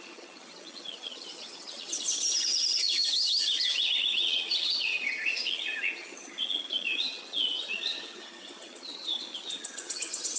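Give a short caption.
Birds singing and chirping.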